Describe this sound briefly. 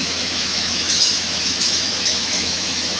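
Groundnut processing machine with a sieve and blower running steadily: a constant motor hum under a continuous rattle of peanuts moving over the sieve and pouring out.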